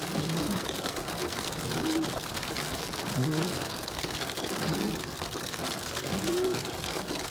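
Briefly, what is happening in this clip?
Hail pelting the roof and windshield of a car, heard from inside the cabin as a dense patter of small ticks.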